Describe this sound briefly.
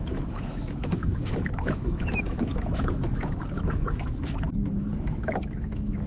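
Water lapping and trickling against the hull of a moving fishing kayak, with many small splashes and ticks over a steady low rumble.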